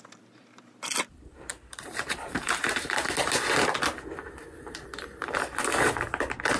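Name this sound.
plastic packet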